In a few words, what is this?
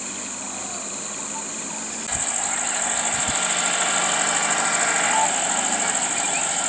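insects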